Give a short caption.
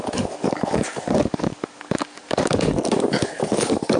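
Camera handling noise.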